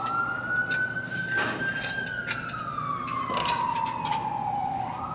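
Emergency vehicle siren wailing, its single tone rising and falling slowly in pitch over a few seconds and starting a new rise near the end, with a couple of light clicks under it.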